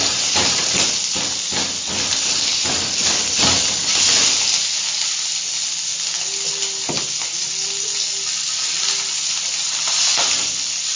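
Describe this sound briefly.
Pieces of linguiça sausage frying in oil in a pan, a steady sizzle.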